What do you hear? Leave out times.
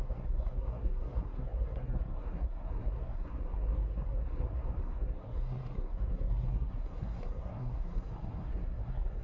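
Steady low rumble of a car driving at speed on an open road, heard from inside the cabin: engine, tyre and wind noise with no change in pitch.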